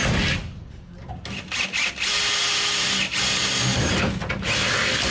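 Cordless drill boring up through a thin aluminium body panel in short runs: three spells of drilling of a second or so each, with gaps between. There is a knock during the first spell and another during the second.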